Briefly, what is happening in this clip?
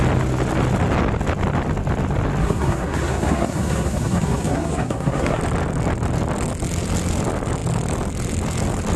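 Motorbike engine running while riding, with wind and road noise on the microphone.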